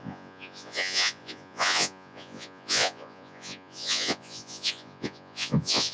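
Panini FIFA 365 sticker packet being picked up and torn open by hand: the foil wrapper crinkles in short separate bursts, then breaks into a quick run of crackles near the end as it is ripped open.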